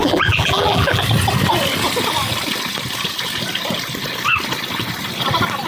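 Spring water pouring steadily from a stone wall spout and splashing as hands are held under the stream, with a few brief high chirps over it early on and again near the end.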